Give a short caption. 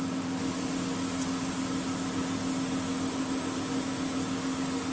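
Steady low mechanical hum in a small room, like a fan or air conditioner running.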